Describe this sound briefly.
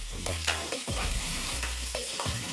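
Wooden spatula stirring and scraping sliced okra and potato cubes in a non-stick kadhai, with frequent clicks against the pan over the steady sizzle of the vegetables frying in oil.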